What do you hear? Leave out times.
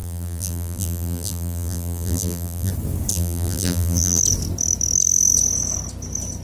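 Hummingbirds at a feeder.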